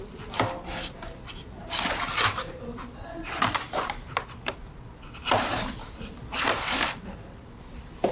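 Laser-cut wooden panels and 3D-printed hinges of a model origami door clacking and scraping as the door is swung and folded by hand. The sound is a series of separate knocks and short rubbing scrapes, the sharpest knock about halfway through.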